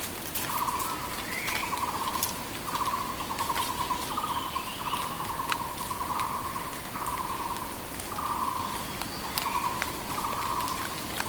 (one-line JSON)
{"title": "水上, 桃米里, Puli Township - in the woods", "date": "2016-04-19 06:25:00", "description": "morning, in the woods, Bird sounds, Frogs chirping, Water droplets fall foliage\nZoom H2n MS+XY", "latitude": "23.94", "longitude": "120.92", "altitude": "518", "timezone": "Asia/Taipei"}